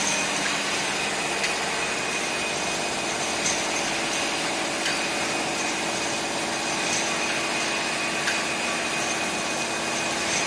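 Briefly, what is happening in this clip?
Automatic multi-color screen printing line with UV curing units running: a steady mechanical hum under a constant high whine.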